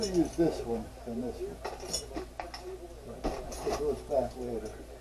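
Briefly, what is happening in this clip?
Small metal hardware clinking and rattling as parts are picked through by hand.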